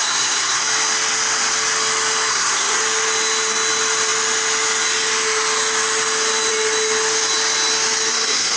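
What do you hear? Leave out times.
Vacuum cleaner running steadily, its nozzle worked over a dog's coat.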